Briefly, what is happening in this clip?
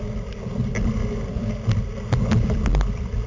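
Strong wind rumbling on the microphone of a camera mounted on a Flying 11 sailing dinghy as it sails hard in 20–25 knots, with water rushing past the hull and many short, sharp knocks and splashes.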